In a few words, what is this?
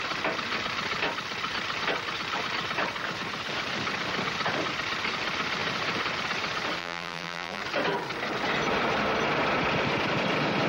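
car engine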